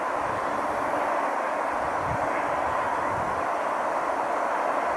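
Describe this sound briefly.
Outdoor ambience.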